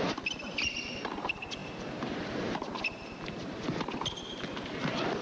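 Tennis crowd applauding and cheering, loud at first and dropping after about half a second to steadier scattered clapping, with a few high whistles from the stands.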